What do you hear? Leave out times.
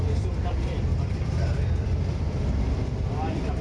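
Volvo B7TL double-decker bus on the move, heard from inside: its diesel engine runs under load with a steady low drone, and the interior fittings rattle and click.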